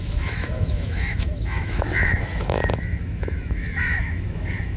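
Birds calling over and over in short calls, with a sharp click about two seconds in and a brief rustle just after.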